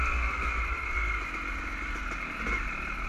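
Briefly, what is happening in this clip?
Dirt bike engine revving up and easing off again and again as it rides a trail, heard through a helmet-mounted camera.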